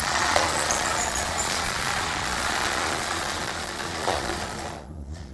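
Panels of a bi-fold glass door and its pleated insect screen sliding along their tracks, a steady rolling rumble-hiss with a small click a little after four seconds, dying away about five seconds in.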